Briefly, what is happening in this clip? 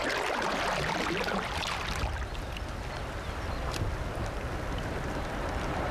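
Wind noise on the microphone over water lapping against a kayak.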